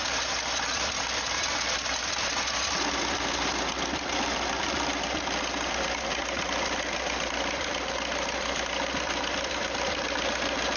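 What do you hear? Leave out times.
International AS06 tractor engine running steadily, driving grain gristers and a roller mill.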